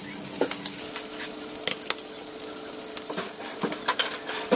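Chopped onion sizzling steadily in hot oil in a frying pan, broken by several sharp clicks as a knife scrapes the onion off a plastic chopping board into the pan.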